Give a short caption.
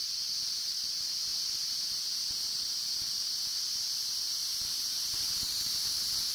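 Compressed air hissing out of an opened brass valve on an Earth Fuji 10 hp air compressor's line below the pressure gauge, bleeding off tank pressure.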